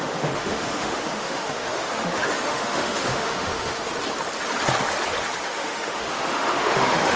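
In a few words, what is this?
sea waves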